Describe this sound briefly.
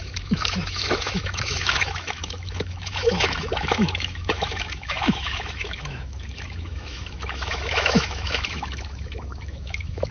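Water splashing and trickling in irregular sloshes, over a steady low hum.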